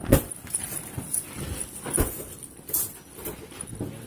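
Irregular knocks and taps, roughly one a second, as parts of a bed frame are fitted together.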